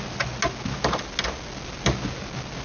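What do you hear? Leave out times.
Irregular light clicks and taps of a plastic convex mirror and its ball-and-socket clamp being handled and fitted by hand.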